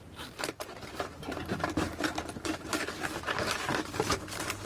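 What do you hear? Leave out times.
Paper stuffing and plastic wrapping crinkling and rustling as they are handled and pulled out of a new handbag, with small taps and clicks of handling.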